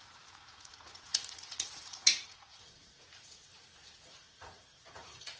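Beaten eggs frying in hot vegetable oil in a pan, sizzling with sharp crackling pops. The sizzle dies down about three seconds in, leaving only a few faint clicks.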